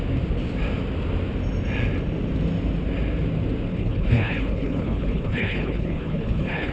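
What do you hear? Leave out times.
Running heard through a chest-mounted action camera.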